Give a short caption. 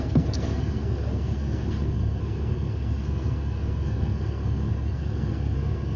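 Cummins ISL9 diesel engine of a 2012 NABI 40-SFW transit bus running steadily, heard from inside the bus as a low drone.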